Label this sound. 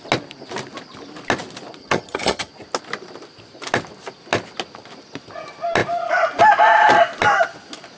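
cleaver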